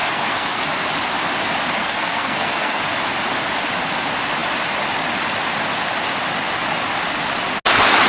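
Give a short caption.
Steady rushing of a mountain stream.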